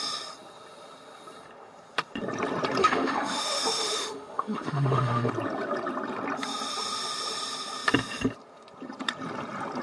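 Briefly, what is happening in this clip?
Scuba diver breathing through a regulator underwater: repeated breaths, each a rush of hiss and bubbling exhaust, with quieter gaps between.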